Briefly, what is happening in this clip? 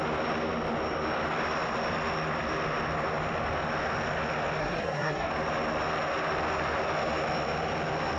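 Large airplane's engines running loud and close, a heavy rumble with a steady high turbine whine.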